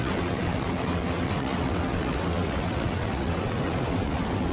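Steady, even rushing of falling water.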